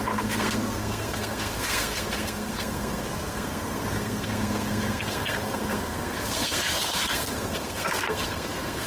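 Handling noises of a plastic bucket of water being carried through the garden, scattered rustles and knocks with a sharp knock near the end, over a low steady hum that fades out about halfway through.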